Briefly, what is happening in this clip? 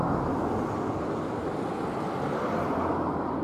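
A KTR8000 diesel limited express train approaching and passing close by.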